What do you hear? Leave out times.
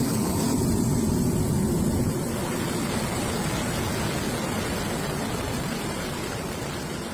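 Steady engine and rotor noise of a helicopter.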